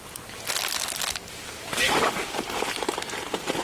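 A plastic-wrapped Mylar emergency blanket crinkling as it is handled and put down on a pile of bagged gear. There are two bursts of crinkling, about a second in and about two seconds in, followed by lighter rustling and small clicks.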